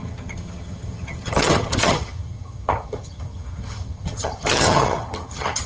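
A door opening and closing: a couple of thuds, the loudest about five seconds in, followed by light footsteps.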